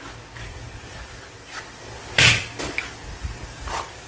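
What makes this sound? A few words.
dough slapping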